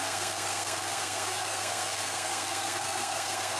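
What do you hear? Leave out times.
Siemens Siwamat 285 front-loading washing machine hums steadily as its drum turns.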